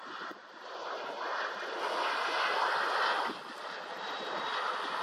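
Jet engines of a Boeing 737 airliner running as it lands and rolls out on the runway, a steady roar that grows louder between about one and a half and three and a half seconds in.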